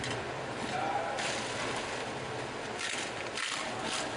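Hands crumbling crisp fried papdi over small steel bowls: a few short dry crunches about three to four seconds in, against faint background chatter.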